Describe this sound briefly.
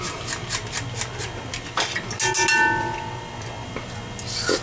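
Gillette Mach 3 three-blade cartridge razor scraping through stubble in short strokes.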